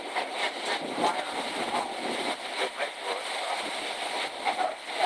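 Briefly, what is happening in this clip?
Heavy rain pouring down and running off a roof eave: a dense, steady hiss dotted with many small splashes and spatters.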